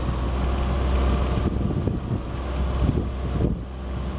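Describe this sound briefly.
John Deere LV2210 compact tractor's three-cylinder diesel engine running steadily.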